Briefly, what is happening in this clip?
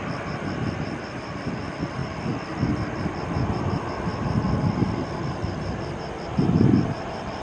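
CFM56 jet engines of a Boeing 737-800 running at low power as it rolls along the runway after landing, a steady distant jet noise. Several brief low rumbles break through it.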